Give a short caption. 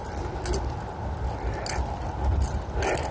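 Footsteps and phone-handling noise from someone walking across a lawn while filming: an uneven low rumble with scattered faint clicks.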